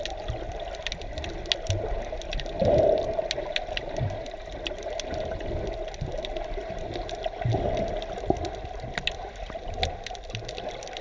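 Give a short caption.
Muffled underwater sound of water moving around a camera held below the surface while snorkeling, with a few louder swells now and then and scattered faint clicks and crackles.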